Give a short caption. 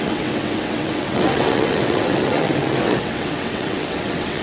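Steady machinery and ventilation noise of a food processing room: a dense rush with a few steady hum tones.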